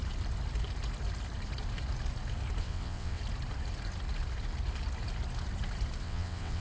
Tivoli park, Ljubljana - fountain, water flow
small water stream flows through a basin, probably coming from the Rožnik hill rising behind the park.
(Sony PCM D50, DPA4060)